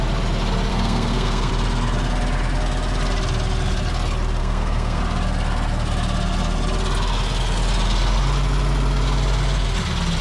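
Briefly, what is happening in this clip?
Belarus MTZ-82 tractor's four-cylinder diesel engine running steadily, heard from inside the cab.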